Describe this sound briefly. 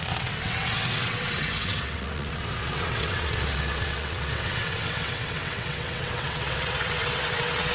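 Wind getting up outdoors.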